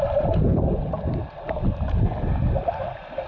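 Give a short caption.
Muffled underwater water noise: water sloshing and rushing around a GoPro camera held underwater while snorkelling, in irregular low surges.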